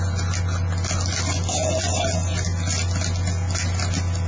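Rustling of clothing and scattered light clicks as a T-shirt is pulled on over the head, over a steady low electrical hum.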